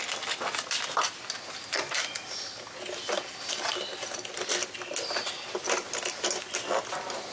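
Irregular small clicks, taps and rattles of small metal and plastic carburetor parts being handled and fitted back onto a leaf blower's carburetor.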